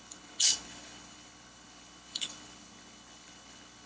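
A cigarette lighter struck: a short sharp rasp about half a second in, then a fainter double rasp near the middle.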